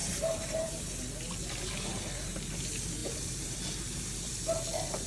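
Kitchen faucet running a steady stream of water into a sink, splashing onto a wet capuchin monkey's fur as it is lathered.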